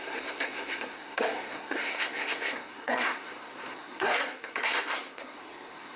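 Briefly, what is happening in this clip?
Soaked jeera samba rice being scooped out of a steel bowl into a metal pot of masala: a spoon and hands scrape and clink irregularly against the bowl and pot rims, with stretches of grains rustling as they drop in and are stirred.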